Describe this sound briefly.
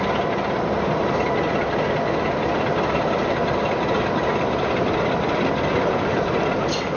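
Diesel locomotive passing close beneath, hauling a train of coaches away, its engine running under load with a steady rumble of wheels and running gear.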